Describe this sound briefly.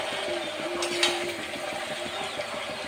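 A metal spatula stirring a thick, finished vegetable curry in a metal kadai, scraping and clacking against the pan over a low sizzle. There are a few sharp clacks.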